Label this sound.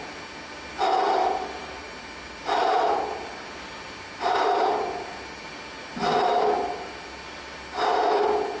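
breathing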